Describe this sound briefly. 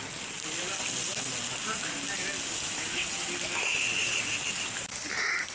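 Whole marinated koral fish (barramundi) sizzling on a wire grill over burning charcoal, with a steady hiss broken by sharp crackles and pops from the fire.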